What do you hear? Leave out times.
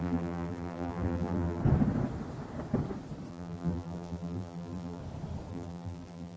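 Thunderstorm audio from an exhibit soundtrack.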